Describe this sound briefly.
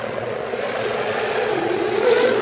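Racing quadcopter's Emax 2204 brushless motors whining, heard from on board, the pitch swinging up and down with the throttle.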